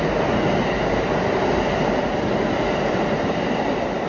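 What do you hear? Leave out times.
New York City subway trains: an R160 runs past with its wheels rumbling on the rails, the sound fading away. After a brief break, another train approaches and grows steadily louder.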